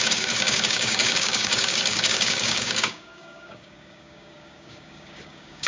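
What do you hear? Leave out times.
Two-axis brush tufting machine running, its tufting head driving bristle tufts into a wooden brush block in a fast, steady mechanical clatter.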